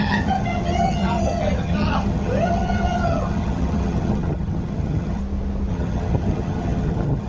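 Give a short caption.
Steady low drone of a ship's engines and machinery, with water splashing in the pool and voices calling out a few times.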